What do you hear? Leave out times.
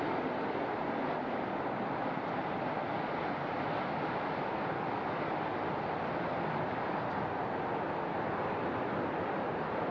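Rockwell B-1B Lancer's four afterburning turbofan engines at takeoff power with afterburners lit: a loud, steady jet noise as the bomber makes its takeoff roll.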